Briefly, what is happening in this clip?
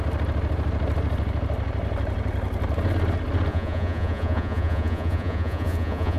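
Honda NC750X DCT motorcycle's 745 cc parallel-twin engine running steadily while riding uphill.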